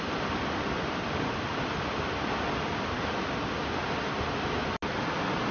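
Steady, loud rush of a waterfall, falling water with no distinct events. It cuts out for a split second about four and a half seconds in.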